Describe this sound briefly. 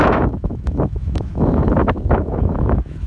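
Strong, gusty blizzard wind buffeting a phone's microphone.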